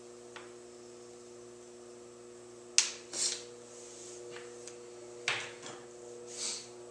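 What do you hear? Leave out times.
Electric potter's wheel motor humming steadily, turned down to a slow speed for the final touches on a stoneware mug.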